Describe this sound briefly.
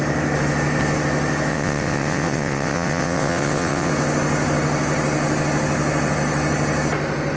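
A fishing boat's engine running steadily with a constant low hum.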